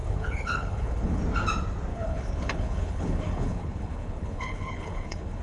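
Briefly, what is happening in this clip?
Metal clinks and light scraping as the bolt and washer used to press a cylinder liner into an engine block are unscrewed, with a few short ringing clinks over a steady low hum.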